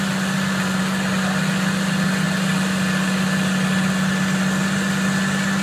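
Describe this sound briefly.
A large farm tractor's diesel engine runs steadily under load while it pulls a land-levelling scraper through the soil.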